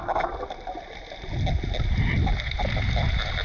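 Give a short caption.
Muffled underwater water noise picked up by a camera below the surface: rushing and gurgling water with bubbles from snorkelers breathing out through their snorkels.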